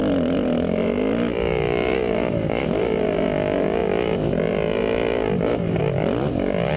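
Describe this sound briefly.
Dirt-bike engine heard from the bike itself, revving up and down over and over as it is ridden around a motocross track.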